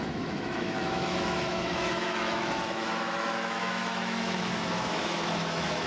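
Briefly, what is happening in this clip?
Gyroplane engine and pusher propeller droning in low flight, the pitch shifting and the sound swelling as the machine passes overhead.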